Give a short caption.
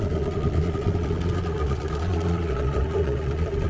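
Small river longboat's engine running steadily with an even, unchanging hum.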